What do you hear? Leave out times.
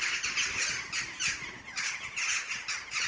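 A large flock of small crows calling all together in a dense, continuous chorus of overlapping calls.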